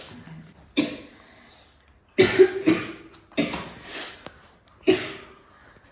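A woman coughing in several short, sharp fits, about six in all, set off by the strong chili fumes of the freshly opened super-hot chip.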